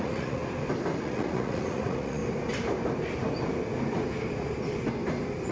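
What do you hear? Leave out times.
Moscow Metro 81-775/776/777 'Moskva-2020' train heard from inside the car, running between stations with steady wheel and track noise.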